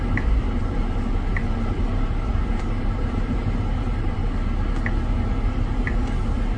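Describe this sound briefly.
Steady low rumble inside a car cabin, with about a dozen short high blips at uneven intervals from the infotainment touchscreen as menu items are tapped.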